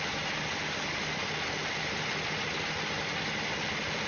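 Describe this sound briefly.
Band sawmill running, its blade ripping lengthwise through a teak log: a steady machine noise with an engine hum underneath.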